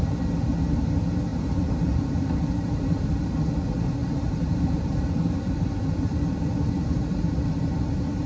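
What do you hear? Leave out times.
Carrier 80% gas furnace running steadily with all five burners lit and its draft inducer fan motor running, a steady low rumble.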